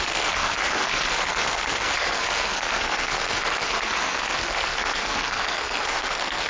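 A large audience applauding: many hands clapping at once, steady and even.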